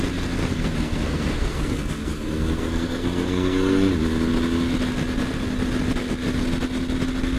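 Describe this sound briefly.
BMW R1250 GS boxer-twin engine heard from the rider's seat while riding, rising in pitch as it accelerates several times, with steadier stretches in between, over a constant rush of wind.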